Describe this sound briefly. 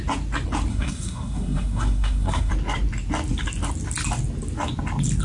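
Close-miked chewing of black-bean sauce (jjajang) instant noodles: a quick, irregular run of soft, wet mouth clicks and smacks with the lips closed.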